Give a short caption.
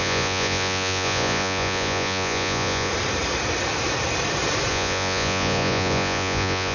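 Small electric Kärcher pressure washer running, its water jet hissing steadily as it sprays the aluminium hull of a dinghy to rinse off acid cleaner.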